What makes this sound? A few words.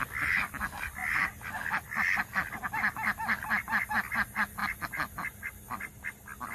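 duck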